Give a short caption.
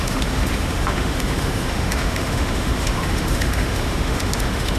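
Shallow rocky mountain stream rushing over stones and small cascades: a steady, even rush of water.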